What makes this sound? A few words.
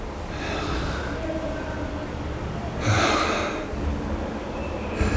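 breathing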